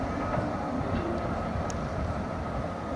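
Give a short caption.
Class 66 diesel-electric locomotive approaching at low speed, its two-stroke V12 engine giving a steady, continuous rumble.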